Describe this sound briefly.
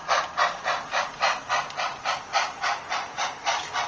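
Sound decoder of a Bachmann 2-8-0 model steam locomotive.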